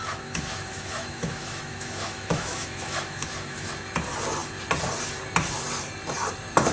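Wooden spatula scraping and stirring dry semolina (rava) around a nonstick pan, a soft rasping rustle with a light scrape or knock every half second to a second. This is the rava being dry-roasted in ghee until golden brown.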